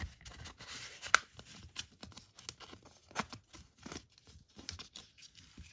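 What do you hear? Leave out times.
Printed cards and card packaging being handled at close range and slid back into their holder: rustling, scraping and crisp clicks.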